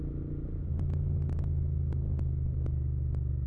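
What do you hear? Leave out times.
Royal Enfield Interceptor 650's parallel-twin engine under way.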